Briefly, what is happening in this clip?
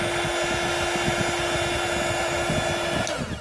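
Handheld embossing heat gun clicked on, its fan motor spinning up to a steady whine over a rush of blowing air.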